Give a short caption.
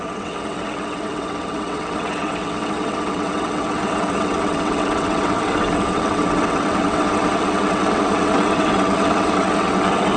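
Warco WM 180 bench lathe running with a 6.35 mm twist drill in the chuck, drilling a pilot hole into an aluminium block.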